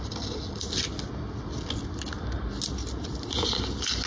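Australian one-dollar coins being handled: scattered light clicks and scrapes of metal on metal, with a quick run of clicks near the end.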